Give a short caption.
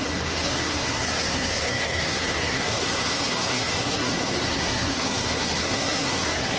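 Steady wash of sea waves on a rocky shore, an even hiss with no pauses.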